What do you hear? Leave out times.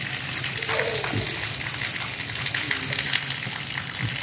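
Steady hiss of rain falling.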